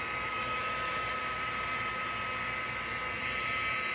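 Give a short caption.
Embossing heat gun running steadily, its fan blowing hot air with a constant hum and a thin high whine, melting embossing powder on cardstock.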